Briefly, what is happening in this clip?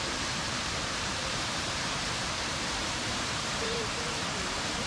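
Creek water pouring over a small waterfall: a steady, even rushing that does not change.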